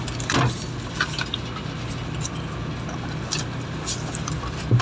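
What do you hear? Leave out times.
Scattered clicks, taps and rustles of hands and a phone working among a truck's dashboard wiring harness, over a steady low hum.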